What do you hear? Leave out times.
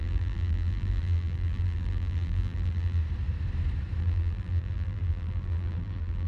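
Ducati Multistrada's twin-cylinder engine running at steady cruising speed, mixed with a heavy low wind rumble on the camera microphone.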